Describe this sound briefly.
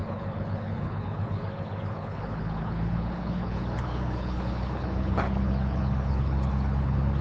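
Liebherr LTM 1500 mobile crane's six-cylinder superstructure diesel running under load.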